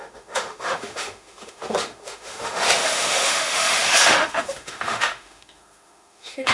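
Cardboard packaging rustling and scraping as a toy-car display tray slides out of its windowed cardboard box, with a steady rubbing stretch in the middle and light clicks around it. A single sharp knock near the end.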